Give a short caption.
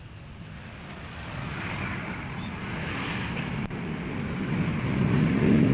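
A passing motor vehicle's engine.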